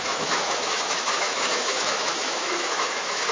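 Torrential wind-driven rain hissing steadily during a severe thunderstorm, with a constant patter of sharp ticks from drops striking nearby surfaces and a few faint short squeaks.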